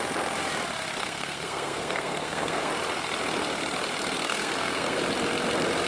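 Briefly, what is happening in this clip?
New Holland TT55 tractor's diesel engine running steadily under load while its rear rotary tiller churns through wet paddy mud.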